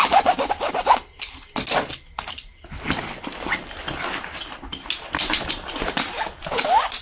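Close-miked scratching and rubbing on a fabric backpack: a run of short, irregular rasping strokes with brief pauses between them.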